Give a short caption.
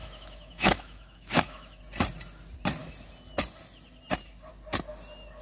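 A wooden-handled hand hoe chopping into garden soil.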